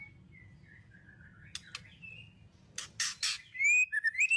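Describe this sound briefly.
White-rumped shama singing: loud bursts of rapid, rattling repeated notes alternate with sliding whistled phrases.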